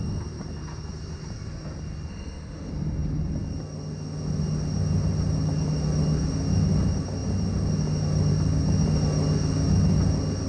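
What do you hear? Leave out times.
Airport ramp noise: the steady high whine and rumble of running jet aircraft.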